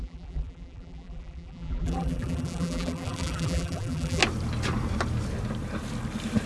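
Onboard a Reinke Super 10 sailboat sailing slowly under genoa with the engine off: steady wind on the microphone and water noise along the hull, with a few sharp clicks from the rigging. For the first two seconds there is only a faint low rumble.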